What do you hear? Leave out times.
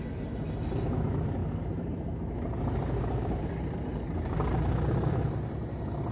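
Class 37 diesel locomotive's English Electric V12 engine pulling the train under power, heard from a carriage window over the running noise of wheels on the rails.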